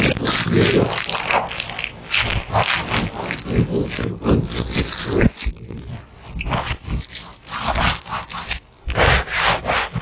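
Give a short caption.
A soap-lathered sponge squeezed and rubbed against a table.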